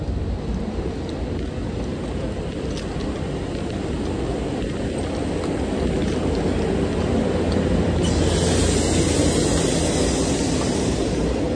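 SEPTA Regional Rail train running with a steady rumble that slowly grows louder, joined by a high hiss from about eight seconds in until shortly before the end.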